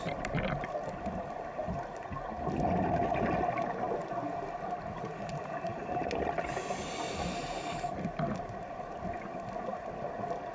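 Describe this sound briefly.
Scuba regulator breathing heard underwater.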